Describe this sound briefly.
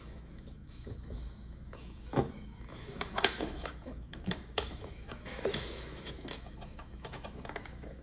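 Plastic Lego bricks clicking and tapping as pieces are handled and pressed together: irregular sharp clicks that come in spells.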